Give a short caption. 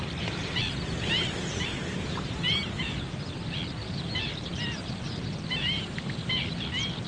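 Several birds calling, many short chirping notes repeated irregularly, over a low steady rumble.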